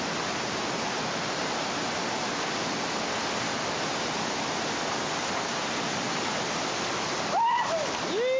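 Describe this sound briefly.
Steady rushing of whitewater rapids.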